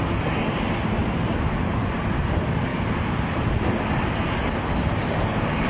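Steady low rumble of background traffic noise from the highway overpass overhead, with faint high chirps now and then.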